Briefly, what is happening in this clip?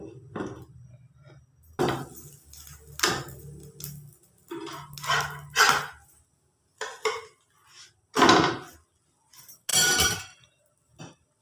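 Cookware clinking and clattering in a series of separate knocks, as a metal turner and a glass lid are handled against a frying pan.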